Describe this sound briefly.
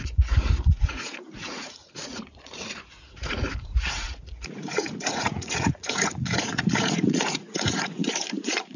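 Cow being milked by hand into a galvanised metal bucket.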